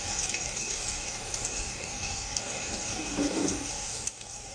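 Cumin seeds and ginger frying in hot oil in a large kadhai: a steady sizzle with many small crackling pops.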